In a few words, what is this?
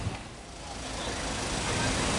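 car engine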